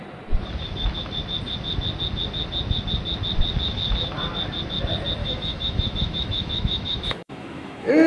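Steady high-pitched insect trill pulsing about eight times a second, broken by two sharp loud knocks about a half and three and a half seconds in. Near the end the trill cuts off and an eerie drawn-out wailing voice begins.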